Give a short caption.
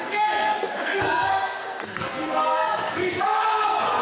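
Basketball dribbled and bounced on a wooden sports-hall floor during live play, with players' and spectators' voices calling out throughout, in a large hall.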